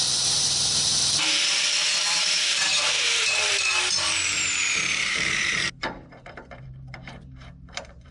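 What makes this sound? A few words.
angle grinder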